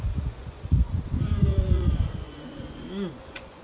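Wind buffeting the microphone in low rumbling gusts for the first two and a half seconds, overlapped by a long hummed voice tone that ends with a short rise and fall, followed by a single sharp click.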